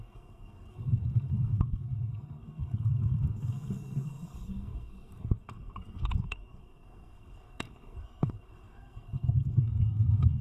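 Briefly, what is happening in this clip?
Scuba regulator exhalation bubbles heard underwater.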